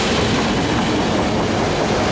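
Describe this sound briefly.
Freight train of autorack cars rolling past at close range: a steady, loud noise of steel wheels running on the rails. Faint high squeals come and go throughout.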